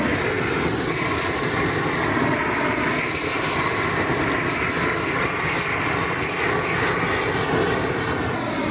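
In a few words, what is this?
motor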